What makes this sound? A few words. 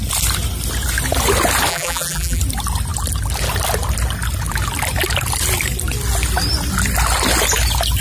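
water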